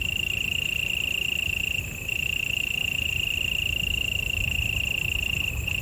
Insects sounds, In the bamboo forest edge
Zoom H2n MS+XY